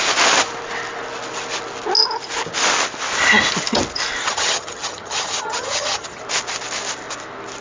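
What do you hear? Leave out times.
A house cat shut in a bathroom, working at the closed door with a run of sharp scratching and rattling strokes, with a few short meows in between. The cat is trying to get out.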